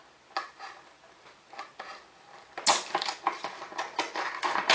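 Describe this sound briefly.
Box of a small phone ring light being opened and handled.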